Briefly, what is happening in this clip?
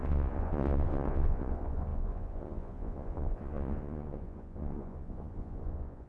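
Thunder rolling after lightning strikes.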